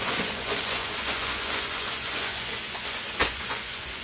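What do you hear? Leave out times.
Mushrooms and bean sprouts sizzling in a hot oiled wok on high heat, with a wooden spatula scraping and tapping against the pan as they are stirred.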